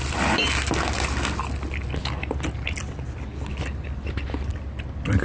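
A person eating udon noodles, chewing and biting, with a sharp click about half a second in and a few softer clicks, then quieter.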